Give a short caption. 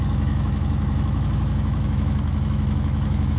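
Harley-Davidson Twin Cam 103 V-twin idling through its stock exhaust, just after starting.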